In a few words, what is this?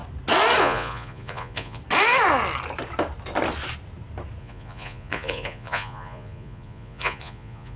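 power driver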